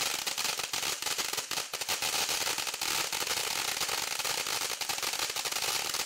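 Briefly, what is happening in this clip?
A multi-tube fountain firework hissing faintly as it sprays sparks.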